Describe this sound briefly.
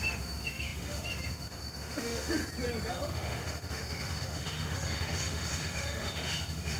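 Outdoor ambience: repeated short bird chirps and a steady thin high-pitched tone over a constant low rumble. No mortar launch or blast is heard.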